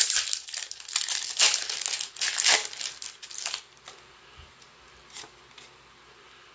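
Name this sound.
foil wrapper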